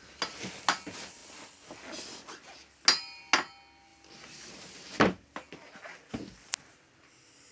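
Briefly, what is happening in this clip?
Knocks and clinks from the wooden dinette seat base and its storage lid being handled.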